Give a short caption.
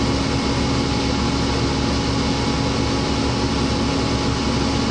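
Cummins ISL diesel engine of a New Flyer D40LF transit bus idling while the bus stands still, heard inside the passenger cabin as an even drone with a constant hum.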